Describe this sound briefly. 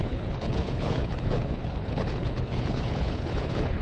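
Wind buffeting the microphone of a camera moving along a road: a loud, steady low rumble.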